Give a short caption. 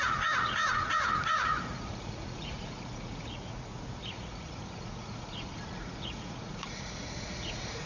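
Crow cawing.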